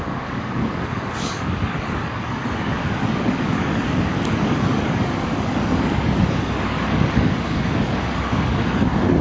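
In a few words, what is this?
wind noise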